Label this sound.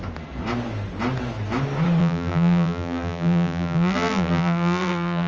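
car engine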